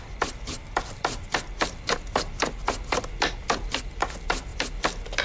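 Kitchen knife chopping onions on a wooden cutting board, a steady run of sharp strokes at roughly four a second.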